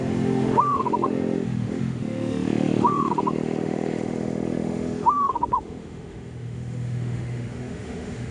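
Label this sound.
zebra dove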